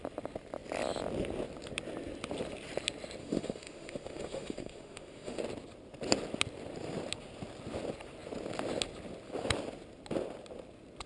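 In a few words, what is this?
footsteps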